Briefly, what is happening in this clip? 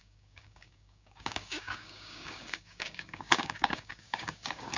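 Thin decoupage paper rustling and crinkling under the hands as it is smoothed and pressed down onto an envelope.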